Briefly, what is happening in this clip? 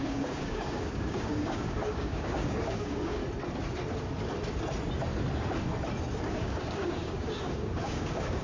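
Freight cars rolling steadily past at close range, wheels clicking over rail joints, as they are shoved by an EMD GP38-2 diesel locomotive.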